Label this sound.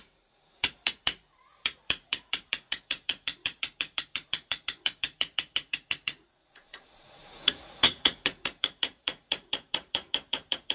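hammer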